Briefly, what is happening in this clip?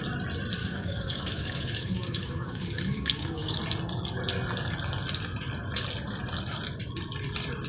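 Steady rain falling on wet pavement: a constant hiss dotted with many small drips and splashes.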